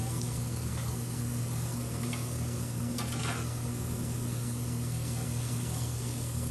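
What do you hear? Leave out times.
Chicken, shrimp and vegetables sizzling on a hibachi teppanyaki griddle over a steady low hum.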